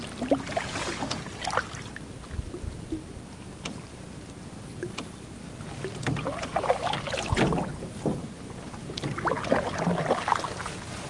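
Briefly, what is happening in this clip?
Canoe paddles dipping and pulling through calm lake water: spells of swishing and dripping strokes with quieter gaps between them, and a few sharp clicks.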